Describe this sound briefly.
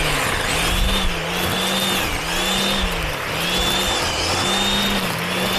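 Corded electric string trimmer with a homemade nut-clamped head and thick nylon line running and cutting grass, its motor whine rising and dipping in pitch as the line bites into the grass.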